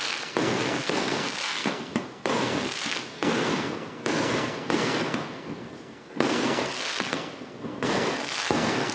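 Fireworks bursting in a rapid series of sharp bangs, roughly one every half second to a second, each trailing off before the next. The bangs stop suddenly near the end.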